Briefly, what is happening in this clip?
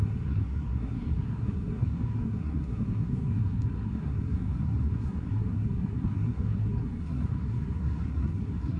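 ATR turboprop airliner's engines and propellers heard inside the passenger cabin during the approach to land: a steady, even low rumble with a thin steady high tone running through it.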